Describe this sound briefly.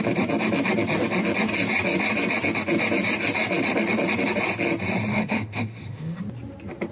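Japanese handsaw cutting through a wooden brace by hand, in fast, even strokes. The strokes come in several long runs broken by short pauses.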